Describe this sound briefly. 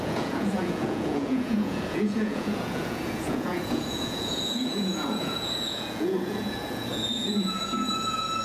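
JR West 283 series tilting limited-express electric train running out of the station and round a tight curve, with continuous rolling noise from wheels on rail.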